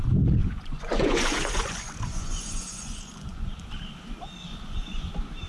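A low thump, then a hooked carp splashing at the surface about a second in, over a steady drone from a chorus of Brood X periodical cicadas.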